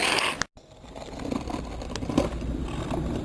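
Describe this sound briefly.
Skateboard wheels rolling over concrete and asphalt, with sharp knocks and scrapes of the board, broken into pieces by four brief dropouts.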